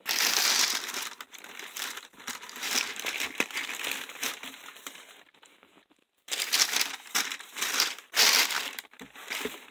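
Tissue paper crinkling and rustling as it is pulled back inside a shoebox, in two bouts with a short pause about six seconds in.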